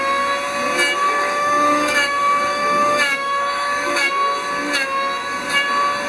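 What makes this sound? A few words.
power planer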